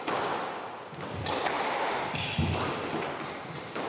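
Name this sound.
squash ball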